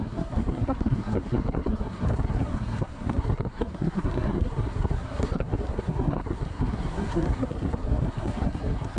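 Wind buffeting the microphone of a bike-mounted action camera on a road bike at about 28 mph: a steady, loud, fluttering rumble, with road and tyre noise under it.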